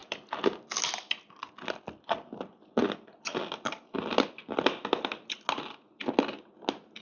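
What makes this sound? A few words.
chewing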